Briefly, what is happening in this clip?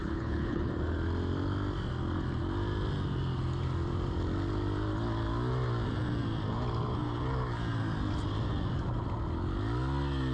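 Yamaha TTR-125's air-cooled single-cylinder four-stroke engine running under load as the dirt bike is ridden, the revs climbing and falling through the throttle and gear changes.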